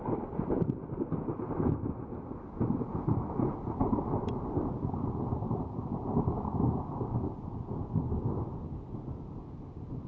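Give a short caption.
Thunder.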